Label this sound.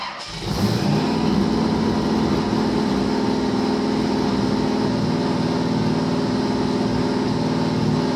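car engine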